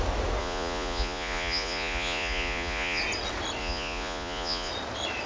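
Outdoor ambience: small birds chirping now and then, short high calls scattered throughout, over a steady low background rumble.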